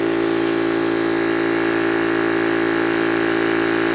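Yong Heng high-pressure PCP air compressor running steadily under load as it fills a tank at about 3,700 PSI.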